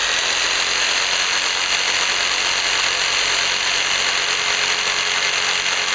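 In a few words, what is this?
jigsaw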